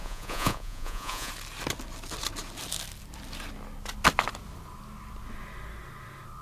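Scattered crackling and crinkling of dry straw and debris on the floor, with a sharper snap about four seconds in.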